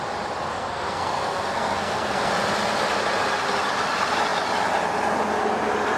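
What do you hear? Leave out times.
Convoy of Ural army trucks driving past, their diesel engines running steadily over tyre noise on a wet road.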